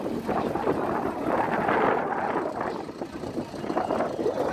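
Heavy diesel engine running and revving, swelling louder about two seconds in, with some wind noise on the microphone.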